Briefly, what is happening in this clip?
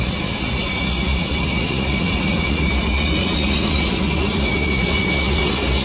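Antonov An-124's four Progress D-18T turbofans running at taxi power.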